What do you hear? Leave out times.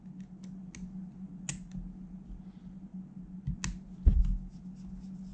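Scattered small clicks and taps of a screwdriver and handled metal and plastic parts on a cassette deck's tape mechanism, two of them sharper.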